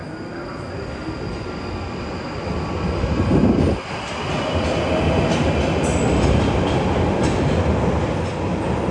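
London Underground Northern line tube train (1995 stock) running through the platform at speed. Its wheel-and-rail rumble builds to a loud peak about three and a half seconds in, then stays loud as the train moves past and away.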